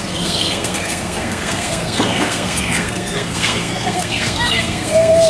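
Outdoor rural ambience of birds calling: many short chirps and falling whistles over a steady low hiss, with a louder held call near the end.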